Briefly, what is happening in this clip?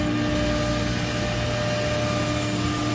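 Biesse CNC router and its dust extraction running: a loud, steady machine drone with a low hum and a few held tones that swell and fade.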